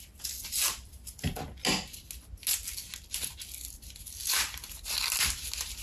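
Packaging being torn and crinkled open by hand as a small item is unwrapped: scattered rustles and crackles with short pauses between, the sharpest and loudest about two seconds in.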